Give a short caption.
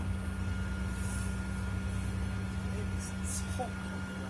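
Cabin noise on the upper deck of a moving double-decker bus: a steady low drone and road rumble with a thin constant whine, and light rattles from the bodywork now and then.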